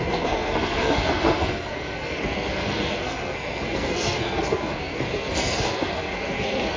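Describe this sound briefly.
EP1 AC electric locomotive and its passenger train passing close by at speed.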